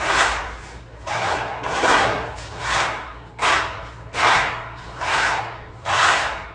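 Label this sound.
scraping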